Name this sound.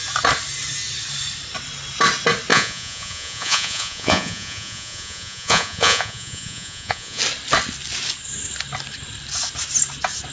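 handling noise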